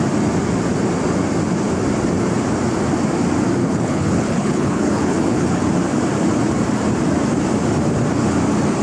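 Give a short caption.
Large overhead barn ventilation fans running: a loud, steady rushing noise.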